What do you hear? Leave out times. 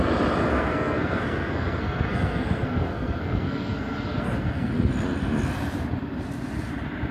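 Helicopter flying over with a steady rotor and engine drone.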